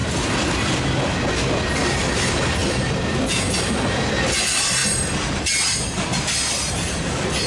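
A long freight train of loaded military flatcars rolling past at track speed: a loud, steady noise of steel wheels on rail, with some wheel squeal.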